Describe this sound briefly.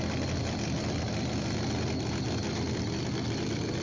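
Supercharged Pro Mod drag car engine idling loudly and roughly.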